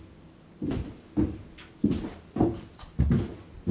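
A person's footsteps on a hard floor, a steady walking pace of about one step every 0.6 seconds.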